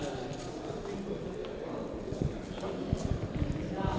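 Indistinct chatter of a small group of men greeting each other, with scattered footsteps and knocks of shoes on a hard floor.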